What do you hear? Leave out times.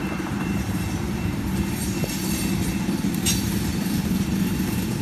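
Union Pacific coal hopper cars rolling past in a steady rumble of wheels on rail, with a few sharp clicks. A thin steel wheel squeal drifts slowly down in pitch and fades in and out several times.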